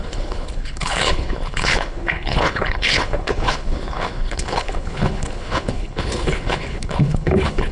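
Close-miked wet chewing and lip smacks of a person eating curry and rice by hand, with squelches of fingers mixing rice into gravy on a plate. The smacks come irregularly, a few each second.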